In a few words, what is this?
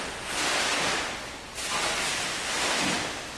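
plastic bag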